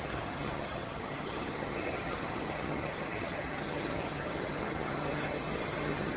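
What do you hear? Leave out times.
Heavy-duty lathe turning a large steel disc while the cutting tool faces it: a steady metal-cutting noise over the machine's running, with a high-pitched whine held throughout.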